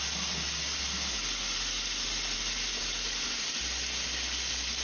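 Kitchen faucet running steadily into a plastic measuring cup over a stainless steel sink, with water spilling from the cup and splashing into the basin.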